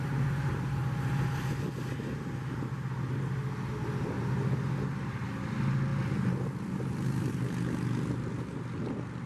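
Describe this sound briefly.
Freeway traffic rushing past alongside a Metrolink commuter train, with a steady low diesel-locomotive drone under the tyre noise.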